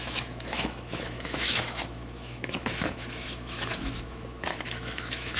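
Paper instruction leaflets rustling and crinkling as they are handled and shuffled, in irregular bursts.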